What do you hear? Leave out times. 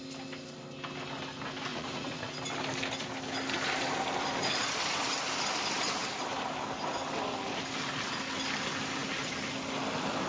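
Excavator bucket pouring #57 clean gravel into a wooden form.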